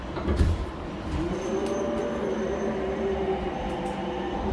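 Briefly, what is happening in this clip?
Mitsubishi IGBT-VVVF inverter of an E231 series electric train whining as the train accelerates from a stop: several tones rising slowly and in steps over rolling rumble.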